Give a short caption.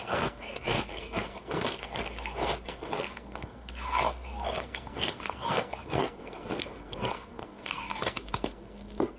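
Carbonated ice being bitten and chewed close to a clip-on microphone: irregular sharp crunches as the porous ice breaks between the teeth.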